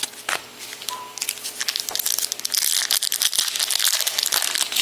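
Foil wrapper of a 2007 Spectrum baseball card pack crinkling and crackling in the hands as it is pulled open, a dense crackle from about one and a half seconds in. A few light clicks of cards being handled come before it.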